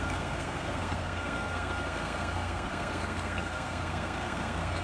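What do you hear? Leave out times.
Heavy diesel road-paving machinery running steadily at a constant speed, with a steady high-pitched whine over the low engine rumble.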